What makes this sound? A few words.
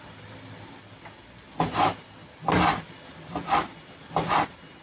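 knife cutting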